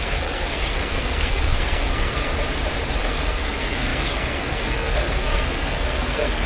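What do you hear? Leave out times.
Steady rain falling, an even hiss of drops on surfaces, with a low rumble underneath.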